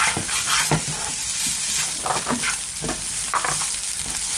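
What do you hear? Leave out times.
Diced vegetables sizzling in oil in a frying pan while a plastic slotted turner stirs and scrapes them.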